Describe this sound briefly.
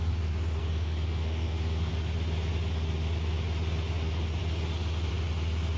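Cessna 172's piston engine and propeller running at a steady, unchanging pitch, a loud continuous drone.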